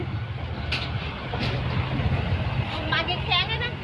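People's voices talking, loudest about three seconds in, over a steady low hum, with a couple of short clicks.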